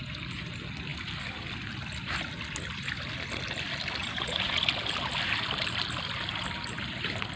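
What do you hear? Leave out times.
Water trickling steadily, as in a paddy's irrigation ditch.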